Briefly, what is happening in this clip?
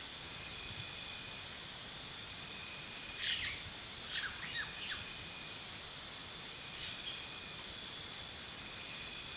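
Insects trilling.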